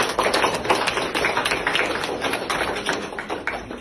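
A group of people clapping, dense and irregular, thinning and dying away near the end.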